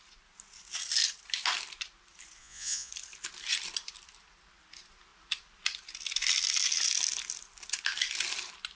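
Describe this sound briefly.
Snap-off utility knife blade shaving and cutting a bar of dry soap.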